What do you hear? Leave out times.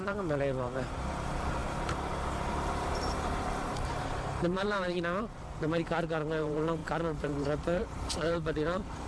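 Sport motorcycle cruising at a steady moderate speed, a continuous engine rumble mixed with wind and road noise.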